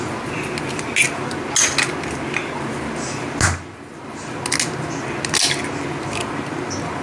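Eggs being cracked open by hand into a glass bowl: several short, sharp clicks and cracks of eggshell, the loudest about one and a half seconds in.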